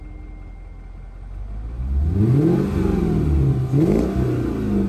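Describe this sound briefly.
Mercedes-Benz W210 E-Class engine idling through an exhaust with a gutted muffler.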